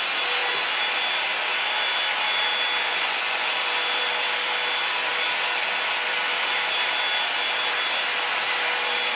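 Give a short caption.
Revlon One-Step hair dryer and volumizer hot-air brush running on its high setting while brushing through hair. It makes a steady rush of air with a faint, even motor hum and a thin high whine.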